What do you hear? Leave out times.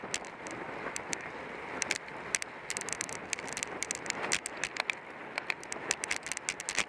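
Wind rushing over the microphone of a camera on a moving racing bicycle.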